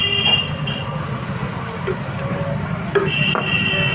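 A submersible pump motor is drained into a tin can, with light metal clinks; about three seconds in come two sharp knocks as the metal motor housing is set down on concrete. A steady engine hum runs underneath, and a high thin whine sounds twice in the background.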